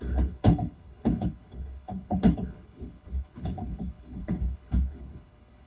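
Small handheld copper tubing cutter being turned around a copper pipe, its cutting wheel scoring the pipe: a string of faint, irregular clicks and scrapes.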